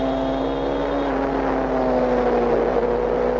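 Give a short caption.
Motorcycle engine running while riding, its pitch rising and falling gently with the throttle, over steady wind and road noise.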